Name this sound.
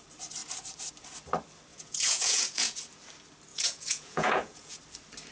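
masking tape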